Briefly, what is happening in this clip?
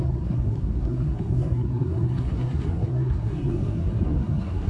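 Running noise heard inside a moving tram.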